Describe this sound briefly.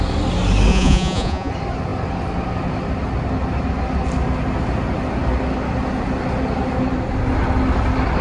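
Diesel engine of a Marcopolo Viaggio 1050 intercity coach running as the coach pulls away.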